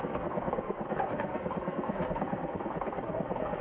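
Construction-site machinery running: an engine chugging steadily and rapidly.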